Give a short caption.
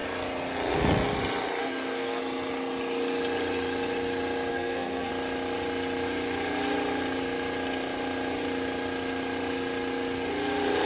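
Haas high-pressure coolant pump running: its electric motor and pump give a steady whine of several held tones that swells a little now and then.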